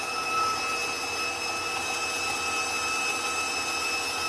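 KitchenAid bowl-lift stand mixer running at a steady speed with a high, even motor whine, its flat paddle beating thick choux paste in the stainless steel bowl.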